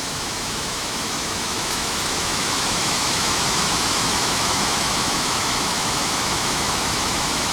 Lithuania, at Gimziskiai mound, wind drama
bush at the lake, some singing birds and then gust of wind arises...